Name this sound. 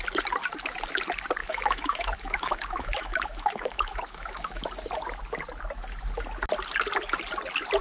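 stream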